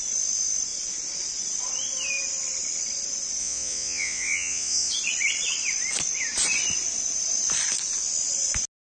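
Insects droning steadily at a high pitch, with short bird chirps now and then and a few sharp clicks in the second half.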